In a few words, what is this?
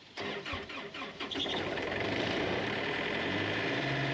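air compressor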